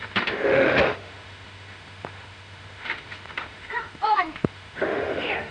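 Short, wavering, cat-like cries that bend up and down in pitch, with two rough, rasping bursts: one about half a second in and one about five seconds in.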